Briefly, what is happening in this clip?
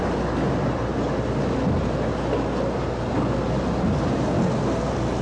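Loud, steady machinery noise with a low hum underneath, from the unloading gear and engines aboard a tuna longline fishing boat.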